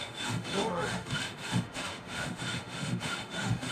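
Hand saw cutting through number 6 solid copper wire, with quick, even back-and-forth strokes at about five a second.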